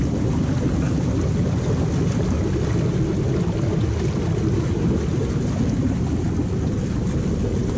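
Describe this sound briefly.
Hot tub jets running: a loud, steady rush of churning water that starts suddenly and holds evenly.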